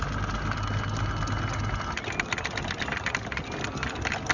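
Anchor windlass hauling in the anchor chain. A steady motor whine runs for about the first two seconds, then gives way to a rapid run of clanks and rattles as the chain links come aboard.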